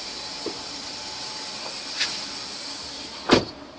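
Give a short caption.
Steady hiss heard from inside a car, broken by several sharp clicks and knocks.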